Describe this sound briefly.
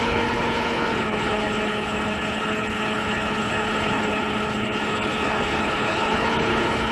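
Electric motor and propeller of a Tek Sumo flying wing, heard on board in flight. A steady whine rises quickly as the throttle comes up at launch, over a rush of wind noise.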